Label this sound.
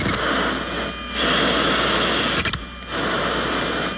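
radio static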